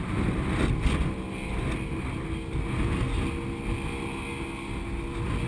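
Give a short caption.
Boat engine running steadily under wind buffeting the microphone.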